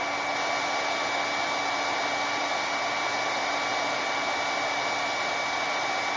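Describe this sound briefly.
Hair dryer drying wet acrylic paint: it switches on and spins up, runs with a steady whine for almost the whole half-minute.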